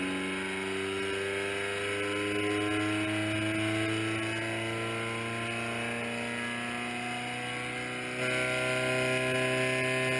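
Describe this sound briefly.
Air-cooled flat-four engine of a 1955 VW Beetle run under full throttle on a chassis dynamometer, revving up with pitch climbing.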